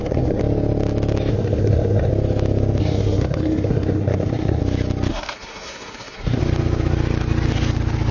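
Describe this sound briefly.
Two 10-inch Nitro BMW-3710 subwoofers in a sealed enclosure playing a loud low bass test tone, thick with buzzing overtones.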